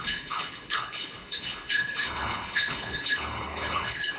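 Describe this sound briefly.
Dogs scuffling in a game of tug, with scattered clicks and jingles from claws on a tile floor and collar tags.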